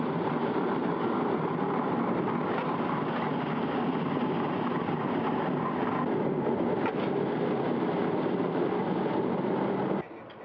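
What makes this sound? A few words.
steam vent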